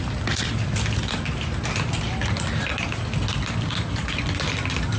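Several cats chewing dry kibble: many small, irregular, overlapping crunches over a steady low rumble.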